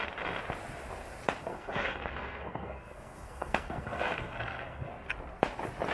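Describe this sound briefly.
Fireworks display.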